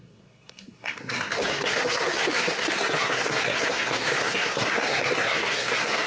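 Audience applauding, heard from among the crowd on a cassette recording. A few scattered claps come about half a second in, then the applause swells quickly into a steady, dense clapping.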